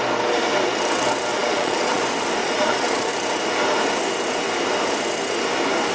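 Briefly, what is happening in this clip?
An oscillating spindle sander runs with its dust collection hookup drawing air, while a wooden drawer-pull blank is shaped against the spinning, up-and-down sanding drum.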